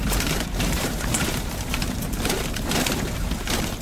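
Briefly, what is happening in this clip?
A car driving over a rough gravel and dirt forest road, heard inside the cabin. Engine and tyres make a steady low rumble, with frequent sharp ticks and knocks from the loose surface and bumps.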